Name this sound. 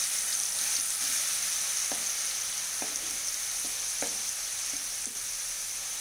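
frying food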